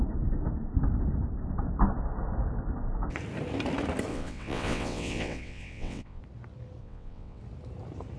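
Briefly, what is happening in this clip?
Mountain bikes passing over dirt jumps and berms.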